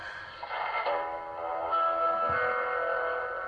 Track Recorded first in RosiÃ¨res aux Salines in France, replayed again in Berlin, in Jason's olympus recorder area, late after the amazing Feuerrote Blume projection.
Berlin, Germany